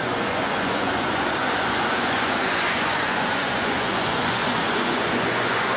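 Street traffic noise: a city bus passes close by and drives off, over a steady rush of road noise.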